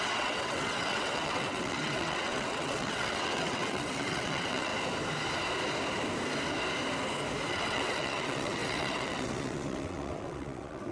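A Kintetsu electric train passes close by: a loud, steady rush of wheels and running gear that starts suddenly, carrying a steady high-pitched whine above it, and eases off over the last couple of seconds as the train clears.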